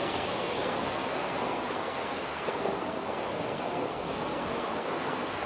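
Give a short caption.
Small waves breaking and washing up a sandy shore.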